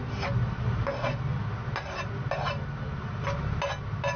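A spatula scraping and knocking against a skillet as pilaf is pushed out onto a plate: a dozen or so irregular sharp clicks that come closer together in the second half, several leaving a brief ringing tone.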